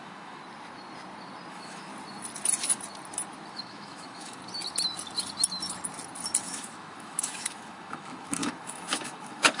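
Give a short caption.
Steady outdoor background hiss.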